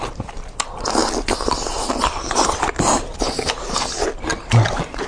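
Close-up eating sounds: repeated crisp crunching bites and chewing.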